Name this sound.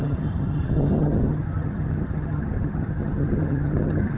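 wind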